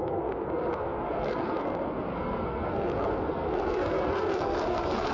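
F-22 Raptor's twin F119 turbofan engines in afterburner during a takeoff climb: a steady rushing jet noise that grows slowly louder toward the end.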